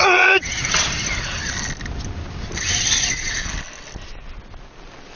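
Spinning reel's drag clicking and buzzing as a hooked shark pulls line and dives, with a short loud yell about a quarter second in.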